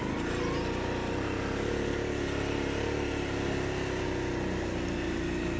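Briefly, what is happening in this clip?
An ATV engine runs while riding a trail, its pitch rising and falling with the throttle.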